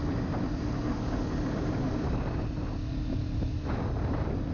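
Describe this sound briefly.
Honda CB500F's 471cc parallel-twin engine running steadily as the motorcycle is ridden, heard from the rider's helmet.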